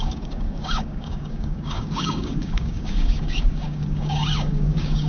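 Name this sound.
fishing reel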